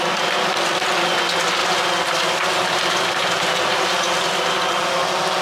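Small quadcopter drone hovering, its propellers giving a steady, even buzz, with scattered faint clicks.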